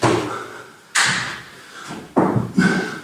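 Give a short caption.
Burpees on a rubber gym floor: bare hands and feet thudding down and slapping the floor, with a hand clap behind the head at the top of each jump.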